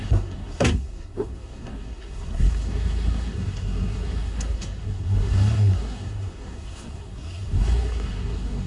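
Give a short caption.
Tough truck's engine running at low speed while it is backed up: a deep, uneven sound that swells and fades.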